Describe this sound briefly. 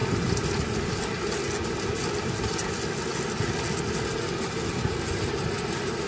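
Truck-mounted borewell drilling rig's engine running steadily under the mast.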